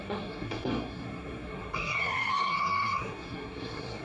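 A cat meows once, a single drawn-out call of over a second starting about two seconds in. A few sharp knocks come in the first second, the first the loudest.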